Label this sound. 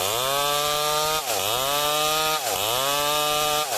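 chainsaw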